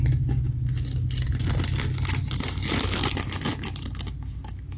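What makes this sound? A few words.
plastic bag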